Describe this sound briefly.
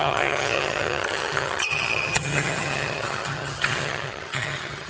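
Table tennis rally: the plastic ball clicking off bats and the table in quick, uneven strikes, with voices in the background.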